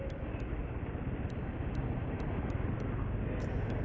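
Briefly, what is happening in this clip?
Motorcycle running at low speed in city traffic, its engine drone mixed with wind rumble on the rider's microphone.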